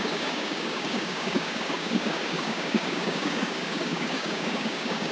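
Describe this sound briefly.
Steady rushing and splashing of a flowing river, even and unbroken.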